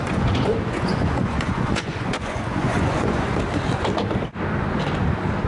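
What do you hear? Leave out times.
Skateboards rolling over a rough asphalt court, with repeated sharp clacks and knocks of the boards hitting the ground, ramps and rail.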